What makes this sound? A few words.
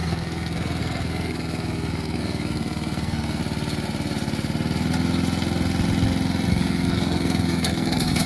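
lawn mower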